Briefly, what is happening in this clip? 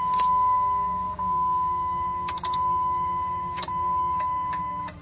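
A few clicks.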